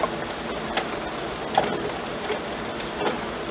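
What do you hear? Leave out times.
Steady rain falling.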